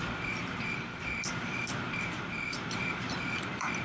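A faint, high chirp repeating evenly about two or three times a second, with a few light clicks, the sharpest near the end.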